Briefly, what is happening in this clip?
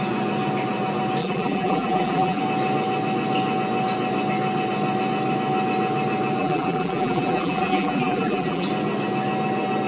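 Steady background hum and hiss with a constant mid-pitched tone.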